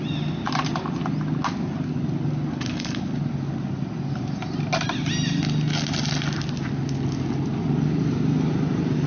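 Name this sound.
ambient noise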